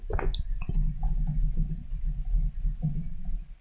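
A few faint clicks from a computer mouse and keyboard as someone works at a computer, the loudest just before the end.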